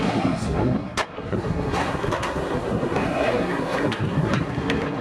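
Skateboard wheels rolling on concrete with sharp board clacks and slaps, the loudest about a second in. The sound cuts off abruptly near the end.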